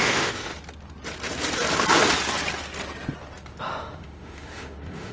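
Tissue paper crinkling and rustling as it is pulled off a doll box: a stretch at the start, a longer one from about a second in, and a short one near four seconds.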